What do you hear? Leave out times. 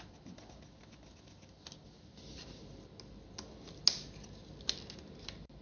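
Small clicks and ticks of a precision screwdriver turning out the screws in the plastic bottom case of an Acer Aspire 3 laptop.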